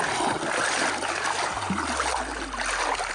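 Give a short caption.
A stream running, water rushing and trickling steadily.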